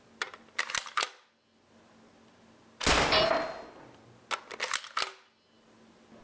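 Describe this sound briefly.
Repeated sharp shots from a Nerf Maverick blaster, mixed with crashes and clangs of things in the house being hit and broken, several with a short ringing tone after the hit. Four much louder crashes stand out among many smaller hits.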